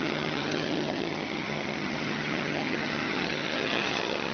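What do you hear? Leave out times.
A steady engine drone with a low hum, holding at an even level over a continuous wash of outdoor noise.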